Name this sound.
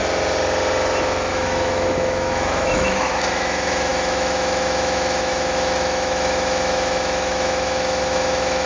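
tools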